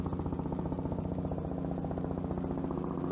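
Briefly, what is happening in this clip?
A motor running steadily, faint, with a rapid even pulse like an engine at idle.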